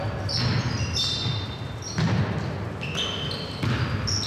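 A basketball being dribbled on a hardwood gym floor, with irregularly spaced bounces, and short high-pitched squeaks of sneakers on the court, echoing in a large gym.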